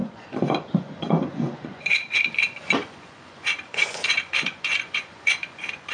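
Restored antique F. Lassetter & Co railway wrench worked by hand, giving metal clicks and clinks. A few duller knocks come first, then a quicker run of sharp clicks with a light metallic ring.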